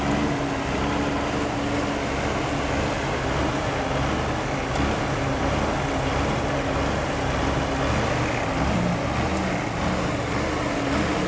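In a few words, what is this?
tractor engine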